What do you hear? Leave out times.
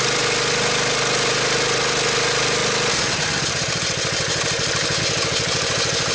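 Honda GX single-cylinder engine on a tree baler, pull-started and catching at once.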